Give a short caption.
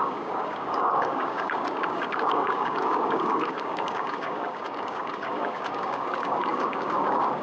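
Coyote lapping water from a bowl.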